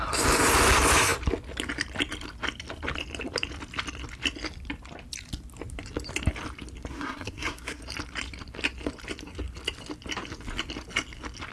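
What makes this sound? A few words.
eating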